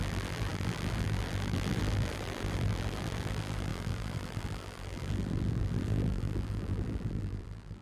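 Surf washing on a sandy beach, swelling and easing in long surges, with wind rumbling on the microphone; it fades out near the end.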